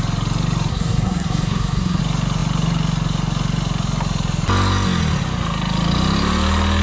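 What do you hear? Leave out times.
Motorcycle engine running under way on a dirt track.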